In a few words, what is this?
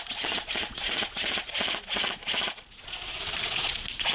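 airsoft gun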